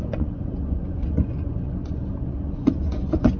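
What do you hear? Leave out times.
Steady low hum of a car cabin, the sound of a vehicle sitting with its engine or ventilation running. A few light clicks and taps of a plastic cup and straw being handled.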